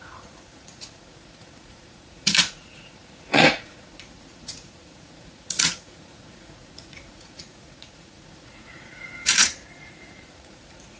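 Sparse small metallic clicks and ticks from the sliders of an Evva 3KS lock being worked out of the core with tweezers and handled. There are four sharper clicks among faint ticks, the loudest about three and a half seconds in.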